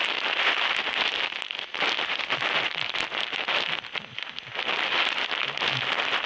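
Crackling and rustling handling noise on the camera's microphone, with many irregular sharp clicks, as the camera is moved about and rubbed.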